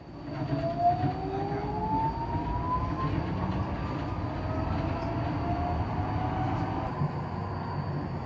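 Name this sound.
subway train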